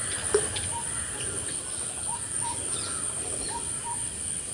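Rural outdoor ambience: a steady high-pitched insect drone, with short bird chirps repeating every second or so.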